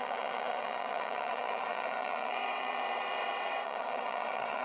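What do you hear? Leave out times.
RC model Liebherr 970 hydraulic excavator's hydraulics running steadily while it holds and moves a load on chains, with a few short clicks and clatters.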